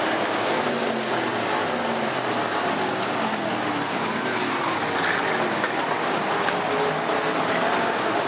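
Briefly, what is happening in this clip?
A pack of limited-class dirt-track race cars running laps on a dirt oval. Several engines overlap, their notes rising and falling as the cars pass and throttle through the turns, with no break.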